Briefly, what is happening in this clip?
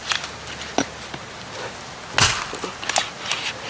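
Mora Outdoor Axe, a small camp hatchet, chopping into a chunk of apple wood.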